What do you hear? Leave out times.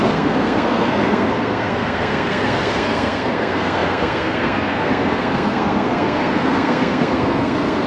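Steady outdoor city noise, a continuous rumble of road traffic.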